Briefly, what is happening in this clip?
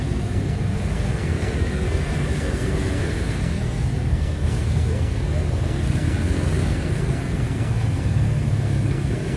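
Steady low rumble of road traffic in outdoor ambience, with no distinct events.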